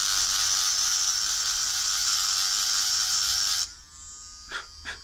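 Small rotary burr on a Hypograph tattoo machine converted into a rotary file, grinding and deburring an aluminium part with a loud, high-pitched grinding noise. The grinding stops suddenly about four seconds in as the part comes off the burr, leaving the motor's faint high whine and a few light clicks.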